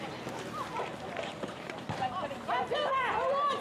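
Voices on an outdoor netball court calling out, loudest and most lively near the end, with a sharp knock about two seconds in.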